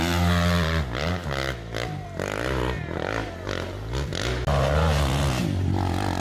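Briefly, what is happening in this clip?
Off-road dirt bike engines revving hard under load on a steep dirt climb, their pitch rising and falling again and again.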